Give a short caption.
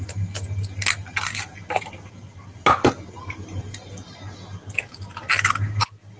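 Eggs being cracked into a plastic cup: sharp taps and crackly shell crunches.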